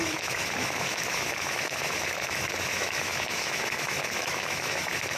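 Batter-coated banana slices deep-frying in hot oil, sizzling steadily with a dense run of fine crackles.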